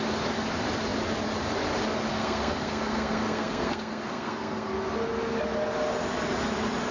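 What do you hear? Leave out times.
A ČD class 471 CityElefant double-deck electric train runs into the platform and slows to a stop. Its wheels and running gear make a steady noise, with electric humming tones over it.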